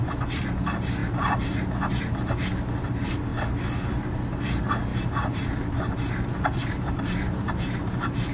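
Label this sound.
scraper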